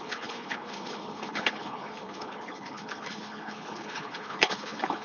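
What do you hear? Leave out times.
Groceries being handled at a pantry: scattered light knocks and clicks as items are set on the shelves, along with some rustling of shopping bags.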